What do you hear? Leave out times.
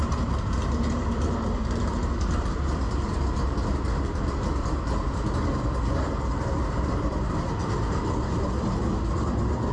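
Dirt super late model race cars' V8 engines running loudly at low speed as the cars creep across the scales, a steady dense engine sound.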